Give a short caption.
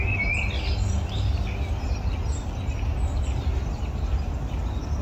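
Wild birds calling.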